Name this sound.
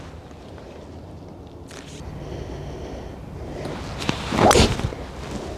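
golf club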